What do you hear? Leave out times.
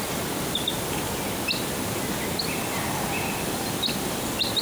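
A young chicken chick peeping.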